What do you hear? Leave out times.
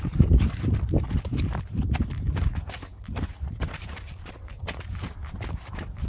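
Running footsteps coming down steep stair steps laid between old rail tracks.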